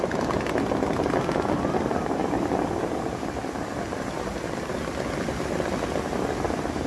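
Dubai Fountain's water jets rushing and spraying: a dense, steady roar of falling water that eases a little near the end.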